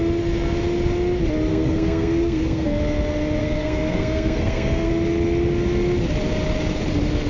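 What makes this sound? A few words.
motorcycle engine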